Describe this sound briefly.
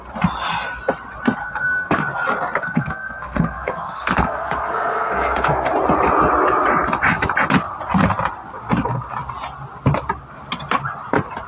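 Clear plastic sheet rustling and crinkling as it is handled and pressed down onto car floor carpet, with many scattered sharp clicks and taps.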